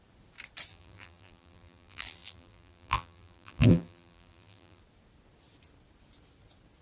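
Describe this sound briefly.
Scissors snipping through a strip of construction paper.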